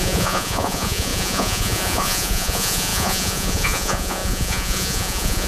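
Tomatoes and peppers sizzling in oil in a steel frying pan over a gas burner with a steady low rumble. A handful of short metal clinks come as the pan is tossed and knocked against the burner ring.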